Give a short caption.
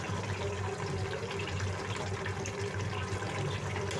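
Thick pea-and-onion masala frying in oil in a kadai with a faint sizzle, cooked down to the stage where the oil separates at the sides.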